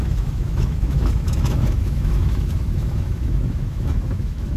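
Inside a car driving on a wet road in heavy rain: a steady low rumble of engine and tyres, with a few light ticks scattered through it.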